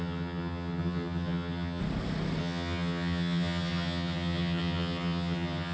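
Steady rumble of wind and road noise from a camera riding along on a bicycle over a stone-paved street. Motor scooters run close alongside, and their engine sound is strongest from about two seconds in until near the end.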